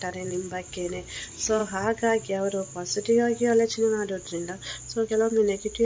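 A voice in short, held, repeated phrases over a low steady drone, with a steady high-pitched whine throughout.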